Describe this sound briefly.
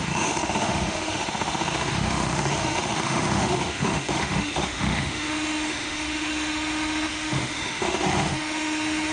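Electric mixer running steadily, beating sponge cake batter, with occasional knocks.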